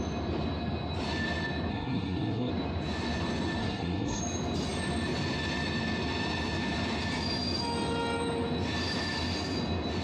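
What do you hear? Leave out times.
Indian Railways LHB passenger coaches rolling along a platform, the wheels running on the rails with repeated high-pitched squeals.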